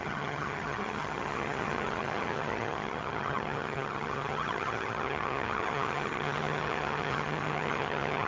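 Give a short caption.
Ambulance siren on an emergency run, loud.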